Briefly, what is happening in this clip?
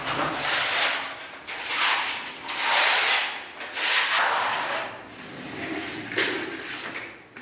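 Hand sanding of dried wall putty with sandpaper.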